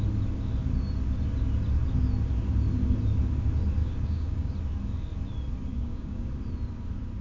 heinerscheid, hupperdange, wind energy plant
At a wind mill of the new wind energy plant in the corn fields north of Heinerscheid. The sound of the generator and the inner mechanic of the metal wind mill tower. Sometimes audible the soft sound of the moving wind mill wings.
Heinerscheid, Hupperdange, Windenergiepark
Bei einer Windmühle des neuen Windenergieparks in den Kornfeldern nördlich von Heinerscheid. Das Geräusch des Generators und die innere Mechanik des metallenen Windmühlenturms. Ab und zu ist der leise Ton der sich bewegenden Windmühlenflügel zu hören.
Heinerscheid, Hupperdange, ferme éolienne
Le moulin de la nouvelle ferme éolienne dans le champ de maïs au nord de Heinerscheid. Le bruit du générateur et de la mécanique interne du mât métallique de l’éolienne. Parfois audible, le faible son des pales de l’éolienne qui tournent.
Project - Klangraum Our - topographic field recordings, sound objects and social ambiencess
Heinerscheid, Luxembourg, 11 July 2011, 00:17